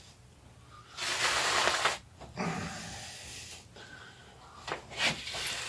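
Heavy breathing from a man straining to pull a deer's hide down off the carcass by hand: one long hard breath, a few shorter ones, and a louder grunt near the end.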